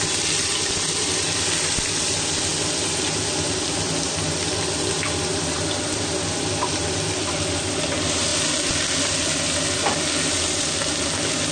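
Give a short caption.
Chopped onions frying in hot mustard oil with cumin seeds.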